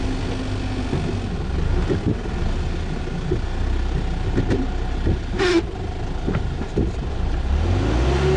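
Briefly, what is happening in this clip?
Small vineyard tractor's engine running steadily as it drives.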